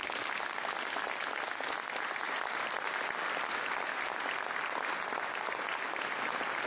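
A large audience applauding, many hands clapping together. It breaks out suddenly and carries on at an even level.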